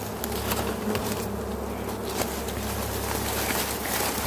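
A swarm of dwarf honey bees (Apis florea) buzzing in a steady hum around their single exposed comb.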